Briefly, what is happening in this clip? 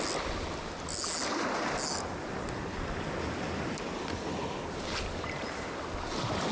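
Small sea waves breaking and washing up the sandy shore.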